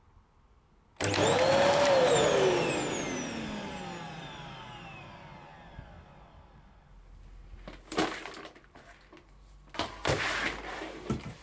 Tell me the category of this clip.
Sound effects > Objects / House appliances